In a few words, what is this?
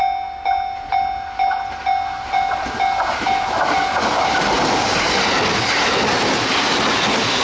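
train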